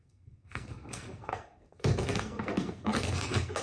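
Foil peel-off seal being pulled off the top of a Pringles can: a run of crinkling and crackling, densest and loudest over the last two seconds.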